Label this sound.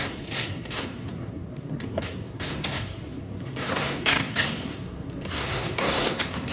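adhesive tape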